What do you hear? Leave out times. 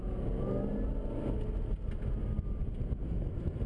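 Supercharged C6 Corvette V8 heard from inside the cabin, driven hard through an autocross course. Its revs climb and drop again and again as the throttle is opened and closed. Several climbs break off sharply at the top.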